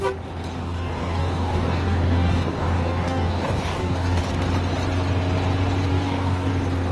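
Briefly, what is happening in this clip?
A large vehicle's engine running steadily, heard from inside the cab with a strong low hum.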